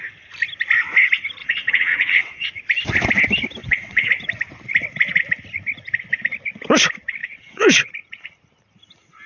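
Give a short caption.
Birds calling in a rapid, continuous chatter.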